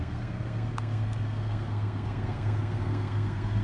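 Car engine running steadily with a low, even hum.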